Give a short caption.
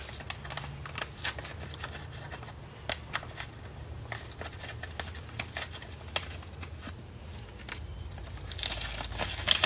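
A paper seed packet being handled and opened by hand: irregular crinkles, rustles and small tearing clicks.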